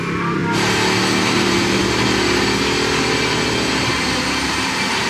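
Small scooter engine running steadily under way, with a constant rush of road and wind noise over it; it cuts in abruptly about half a second in.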